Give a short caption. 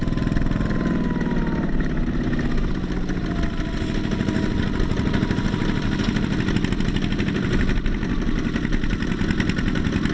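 Single-cylinder diesel engine of a two-wheel walking tractor running steadily under load, hauling a trailer of rice sacks: a fast, even chugging.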